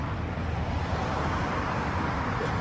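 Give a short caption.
Steady city road traffic noise.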